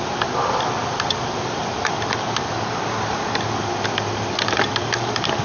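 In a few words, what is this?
clicks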